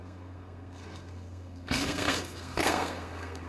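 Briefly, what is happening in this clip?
Mountain bike hitting concrete stairs and pavement.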